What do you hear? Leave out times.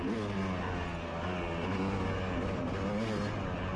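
Dirt bike engine being ridden hard.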